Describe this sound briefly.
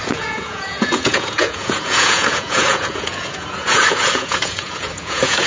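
Cardboard boxes being handled: scattered taps and knocks.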